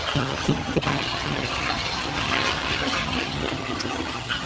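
A steady rushing noise, with three sharp knocks in the first second.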